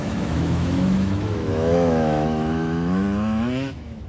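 A vehicle engine running, its pitch sagging and then climbing as it revs up toward the end.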